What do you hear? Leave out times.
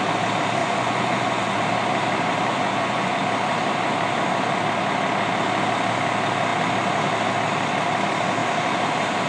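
Detroit Diesel Series 60 EGR diesel engine of an MCI D4500 coach idling steadily while the bus stands at a stop, a constant engine noise with a faint steady whine in it.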